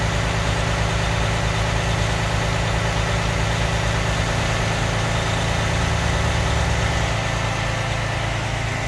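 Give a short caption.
Propane-fuelled Heli 5000 lb forklift engine idling steadily as the truck creeps along.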